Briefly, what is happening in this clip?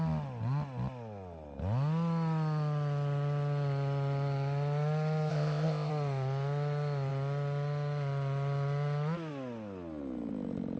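Baumr-AG BMR-CS57 two-stroke chainsaw cutting through a log at full throttle, its engine note held steady and high during each cut. It falls back toward idle between cuts.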